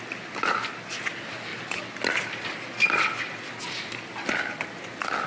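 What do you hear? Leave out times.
Pickleball paddles striking a plastic ball in a rally.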